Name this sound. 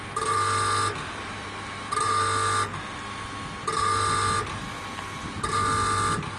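level crossing horn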